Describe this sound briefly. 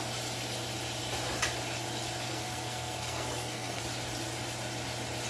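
Food frying in a wok on a portable gas stove: a steady sizzle, with a few faint scrapes and knocks of a wooden spatula as it is stirred, over a steady low hum.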